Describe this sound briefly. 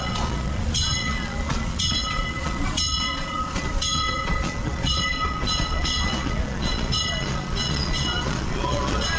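Disneyland Railroad steam train rolling into the station: a steady low rumble from the passing locomotive and cars.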